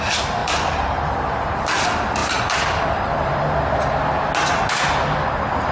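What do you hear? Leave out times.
Irregular sharp taps and knocks of a metal putty knife on plasterboard while filler is worked around a recessed wall box, over a steady low hum.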